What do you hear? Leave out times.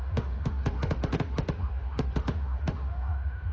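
Aerial fireworks going off overhead.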